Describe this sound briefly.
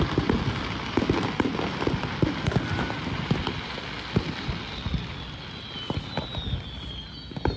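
Fireworks display.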